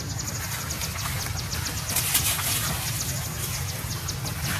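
Forest ambience with a rapid, high-pitched chirping pulse over a low steady hum. A brief louder rustle comes a little past two seconds in and another near the end.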